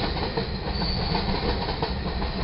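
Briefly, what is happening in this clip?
Freight cars of a manifest train rolling past: a steady rumble and clatter of steel wheels on the rails.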